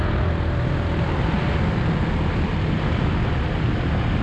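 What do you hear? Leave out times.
Adventure motorcycles running at road speed, a steady engine note under constant wind rush.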